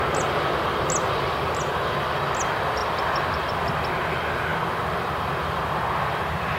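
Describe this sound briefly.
Rolls-Royce Trent 7000 turbofans of an Airbus A330neo heard at a distance as a steady jet rumble. Small birds chirp over it.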